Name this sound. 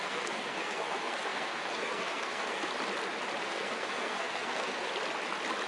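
stream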